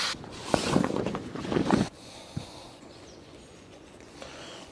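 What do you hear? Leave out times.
Fabric pouch being handled on a camp cot: rustling and a few sharp clicks.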